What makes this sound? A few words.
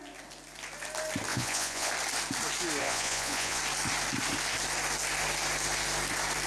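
applause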